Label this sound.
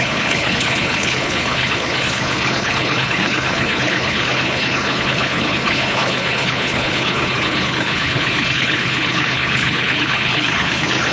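tractor engine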